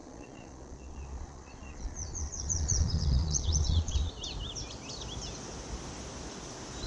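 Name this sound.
birds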